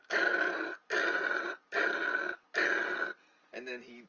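A man imitating gunfire with his mouth: a string of harsh, hissing vocal bursts, each about two-thirds of a second long, coming a little faster than one a second. A brief bit of voice follows near the end.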